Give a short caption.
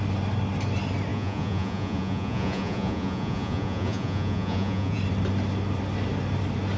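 Steady roar of a high-flame gas burner under a steel karahi wok of simmering chicken curry, over a steady low hum, with a few faint scrapes of the steel spatula against the wok.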